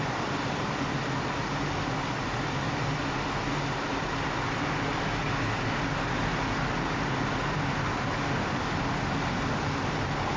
Rte des Bauges, Entrelacs, France - Résonances
Le pont du Montcel au dessus du Sierroz, je place le ZoomH4npro dans un tuyau d'écoulement à sec, qui joue le rôle d'un filtre résonateur passe bande, colorant les bruits de l'eau et du passage des véhiculs.